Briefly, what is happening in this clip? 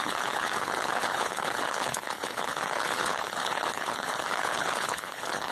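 Steady rain falling, an even hiss that dips briefly a few times.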